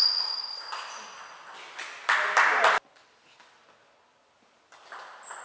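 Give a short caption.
Table tennis ball hit back and forth off rubber-faced bats and bouncing on the table: sharp clicks, some with a high ringing ping.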